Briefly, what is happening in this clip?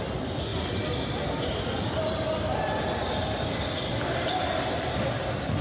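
Indistinct voices echoing around a large gym, with basketballs bouncing on the hardwood floor and a few short high squeaks.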